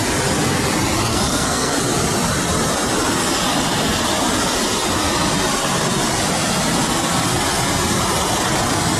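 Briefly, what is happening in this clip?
Loud, steady rush of a river in flood, its muddy water pouring over a waterfall and rapids after heavy rain.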